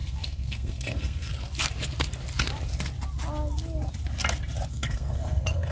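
Loose rocks clacking and knocking together as they are picked up and handled from a rock pile, many short sharp knocks. About three and a half seconds in, a short wavering call rises over them.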